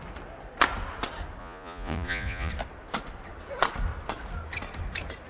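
Badminton rally: rackets hitting the shuttlecock in a string of sharp cracks, roughly one every half second to second, with players' shoes briefly squeaking on the court surface.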